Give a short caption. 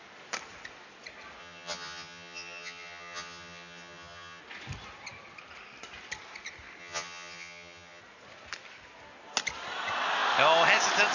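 Badminton rally.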